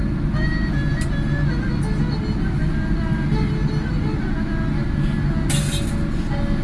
Yangpu District, Shanfhai - Line 8 (Shanghai Metro)
from Jiangpu Road station to Hongkou Football Stadium station, erhu, Binaural recording, Zoom H6+ Soundman OKM II
Shanghai, China, 3 December 2013